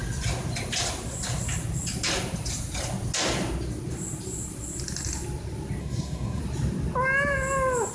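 A cat meows once near the end, a single call about a second long that rises and falls. Before it come scattered knocks and taps, the loudest about three seconds in.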